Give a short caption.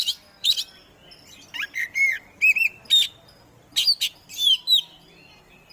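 Black-bellied Oriental magpie-robin (kacer poci) singing hard, in quick phrases of chirps and sliding whistled notes with short pauses between them.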